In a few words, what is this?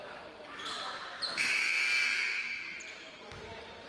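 buzzer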